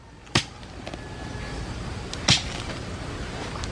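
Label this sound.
chopping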